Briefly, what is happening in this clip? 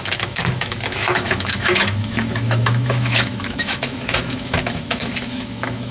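Small plastic Lego parts clicking and clacking irregularly as the model garbage truck's cart tipper arm is worked by hand, over a steady low hum.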